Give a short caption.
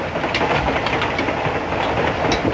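Steady rattling clatter of a moving railway sleeping car, thick with fine ticks.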